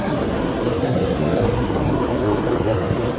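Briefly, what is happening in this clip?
Mountain river rushing over boulders in rapids, a steady, unbroken whitewater noise.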